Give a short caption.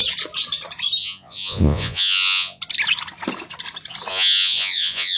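A flock of budgerigars chattering and warbling.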